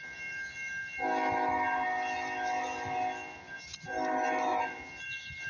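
Diesel locomotive's multi-chime air horn sounding for a grade crossing: a blast ending just as it starts, then a long blast, then a short one, with the next long blast starting at the very end. A steady high ringing from the crossing signal runs underneath.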